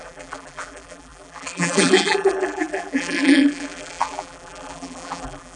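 A person laughing in two short bursts, about one and a half seconds in and again a second later.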